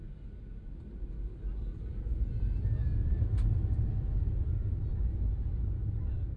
Lawica Airport, runway, flight to Rome - take off
(binaural recording)
roar of engines and cabin ambience during take off